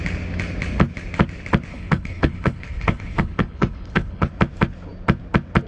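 Airsoft gunfire: a rapid, even string of sharp cracks, about four a second, starting about a second in and running almost to the end.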